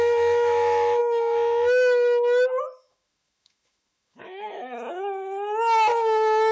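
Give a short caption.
Siberian husky howling.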